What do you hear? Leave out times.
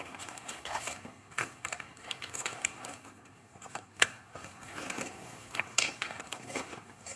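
Handling noise of unpacking.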